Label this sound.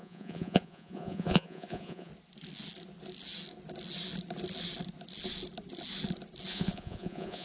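fly line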